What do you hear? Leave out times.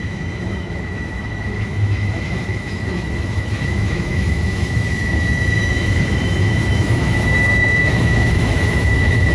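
Union Pacific double-stack intermodal freight train rolling past on curved track: a low rumble of wheels on rail that grows steadily louder.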